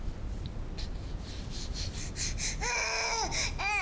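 Baby vocalizing: two short, pitched calls, the first about half a second long nearly three seconds in, the second brief at the very end. Faint rustling and taps come before them.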